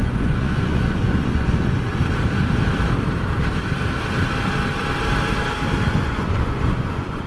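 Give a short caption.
Yamaha FZR600 inline-four motorcycle engine running steadily while riding at road speed, with heavy wind rumble on the helmet-mounted microphone.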